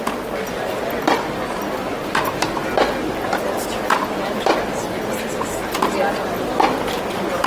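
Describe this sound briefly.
Tennis ball struck back and forth with racquets in a practice rally on a grass court.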